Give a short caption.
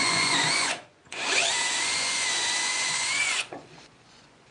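DeWalt cordless drill boring dowel holes into wood through the steel bushing of a dowelling jig.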